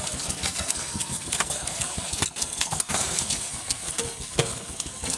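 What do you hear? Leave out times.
Water splashing heavily as a large catch of fish thrashes inside a tightly drawn seine net.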